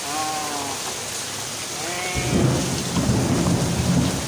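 Steady rain falling, with a low rumble of thunder that sets in about two and a half seconds in and keeps rolling.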